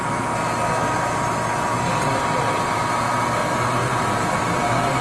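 Jones & Shipman Micromatic tool and cutter grinder's wheel-head spindle, driven by its 3/4 HP three-phase motor, running steadily: an even hum with a constant whine.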